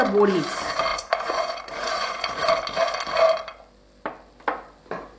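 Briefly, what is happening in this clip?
A spatula stirring and scraping dried lentil dumplings (bori) around a nonstick wok as they fry.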